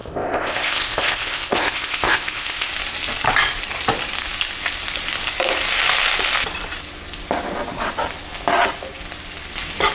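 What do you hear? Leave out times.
Chopped onion and green chillies sizzling in hot oil in a nonstick pan, with a metal spoon scraping and clicking against the pan as they are stirred.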